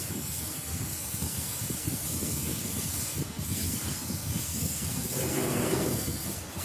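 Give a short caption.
Steady, fairly loud hissing noise.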